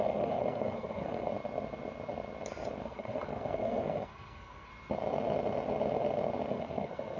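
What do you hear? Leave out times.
Paint-can waste-oil stove burning under forced draft from a sirocco blower fan.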